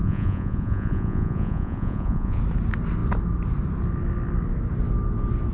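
Crickets chirping in rapid, evenly spaced pulses over a low rumble, with a couple of brief sharp sounds about two and a half seconds in.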